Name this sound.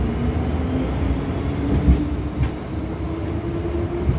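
subway train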